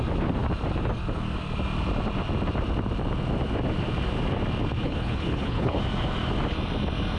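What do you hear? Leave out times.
Small motorcycle engine running at a steady riding speed on a rough dirt track, its note rising and falling a little with the throttle, mixed with wind noise on the microphone.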